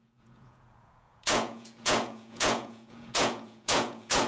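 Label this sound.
rifle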